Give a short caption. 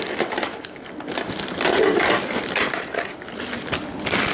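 Clear plastic bag wrapped around a handheld vacuum cleaner crinkling and rustling as it is handled, in irregular bursts with a few sharp clicks.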